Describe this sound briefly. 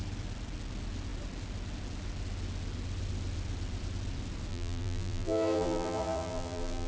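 Steady low rumble of an approaching CSX freight locomotive.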